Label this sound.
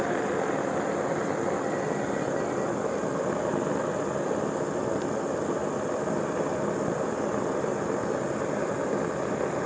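forge burner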